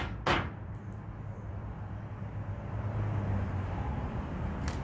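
A deck of tarot cards being shuffled by hand, with two sharp taps about half a second apart at the start. Under it runs a steady low rumble.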